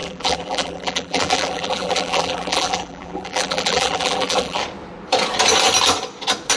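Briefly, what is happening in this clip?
Threaded metal retainer of a kitchen sink basket strainer being spun by hand up the strainer's threaded body: a dense run of metal-on-metal scraping and small clicks, with a few short pauses.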